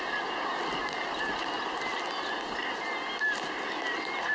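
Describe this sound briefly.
Northern gannet breeding colony: a steady din of many seabirds calling at a distance, with short, sharp calls scattered throughout.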